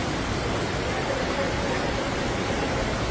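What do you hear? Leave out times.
Steady rush of fast-flowing floodwater, a constant hiss and roar of water.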